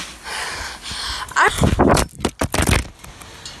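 Phone handled right against its microphone as its case comes apart: a cluster of loud knocks and scraping in the middle, then quiet.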